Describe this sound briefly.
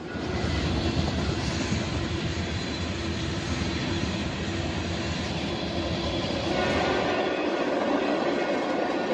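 Locomotive air horn with several chimes sounding a run of blasts that ends long, long, short, long, the grade-crossing signal.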